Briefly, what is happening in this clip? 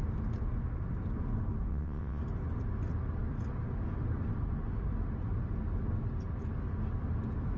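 Car driving steadily: a constant low rumble of road and engine noise.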